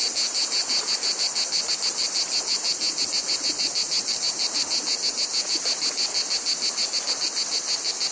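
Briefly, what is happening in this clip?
Dense chorus of periodical cicadas: a loud, steady, high-pitched buzz with a fast, even pulsing.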